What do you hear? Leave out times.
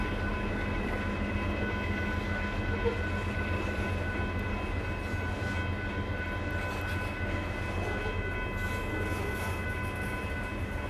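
Freight train's covered hopper cars rolling past.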